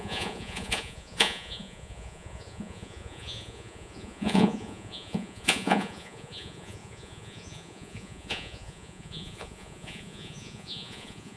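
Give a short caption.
Washing fluid splashing and sloshing in a metal tray as tractor front-hub parts are scrubbed with a brush, in several short bursts with small knocks of the parts against the tray. Faint bird chirps.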